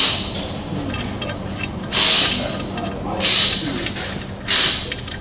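Brake lathe's cutter arms being wound in by hand toward the rotor: faint clicks from the adjusters, and three short scraping hisses about a second and a quarter apart.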